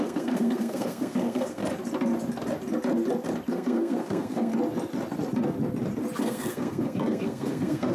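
A group of drummers playing a rapid, steady rhythm of dense, evenly spaced strokes.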